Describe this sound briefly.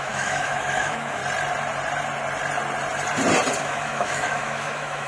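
Diesel engine of a backhoe loader running steadily under load while it digs soil and dumps it into a tractor trolley, with a tractor engine running alongside. Short knocks and clatters of the bucket.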